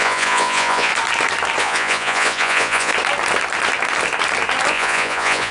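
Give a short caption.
Audience applauding, many hands clapping densely.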